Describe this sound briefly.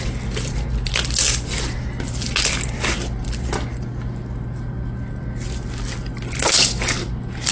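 Hands squishing, stretching and pressing a thick glossy clear-and-clay slime full of small squishy beads, making wet crackling sounds. A few sharp pops stand out.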